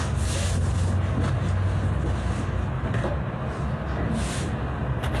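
Scattered light knocks and clatter of kitchen items being moved about, over a low steady hum. Near the end comes a louder knock and rustle as the phone that is recording is grabbed and handled.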